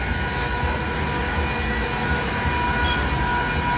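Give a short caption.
Electric multiple-unit local train passing close by: a steady rumble of wheels on the rails with a steady high whine over it and a few light clicks.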